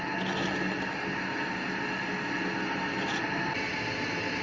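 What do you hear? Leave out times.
Homemade metal lathe running under load, a carbide-insert turning tool facing a spinning metal ring in the chuck.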